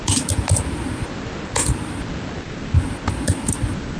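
Computer keyboard keystrokes, a handful of sharp separate clicks: a quick group of three near the start, a single one just under two seconds in, and another quick group of about four near the end.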